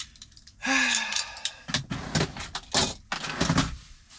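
Thunks, knocks and clicks of things being handled inside a truck cab. There is a short noisy burst about a second in, then a quick run of knocks.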